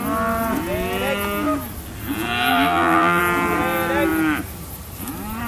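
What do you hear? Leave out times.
A mob of weaner calves bawling, many calls overlapping one after another.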